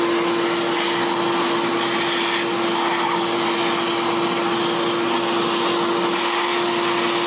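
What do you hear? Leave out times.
Shop vac running steadily with a constant hum and rushing air, its hose drawing water from around the engine's ignition coils.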